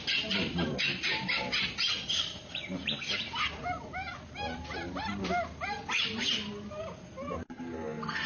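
Baby macaque crying: a quick run of shrill screams, about four a second, giving way to a string of short whimpering cries, each rising and then falling in pitch. A harsher, noisier scream comes near the end.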